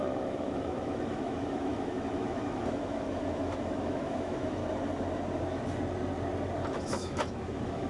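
Box truck's engine running steadily, heard from inside the cab. A few sharp clicks come near the end.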